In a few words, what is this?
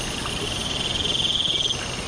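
insects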